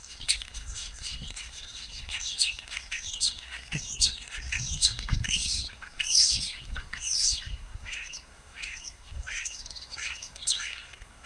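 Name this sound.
birds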